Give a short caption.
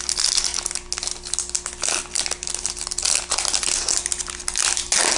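Shiny foil wrapper of a 2020-21 Panini Select basketball card pack being torn open and peeled back by hand: irregular crinkling and crackling rustle throughout.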